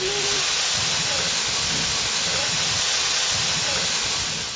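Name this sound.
steam locomotive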